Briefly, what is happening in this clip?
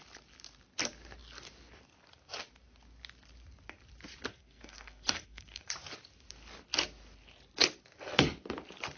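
Glossy slime being squeezed, pressed and stretched by hand: a dense run of irregular sticky pops and crackles.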